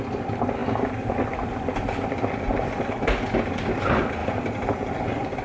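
Steady sizzling and bubbling of food cooking on the stove, with small clicks throughout. A few sharper knocks come around three to four seconds in, as a refrigerator door is pulled open.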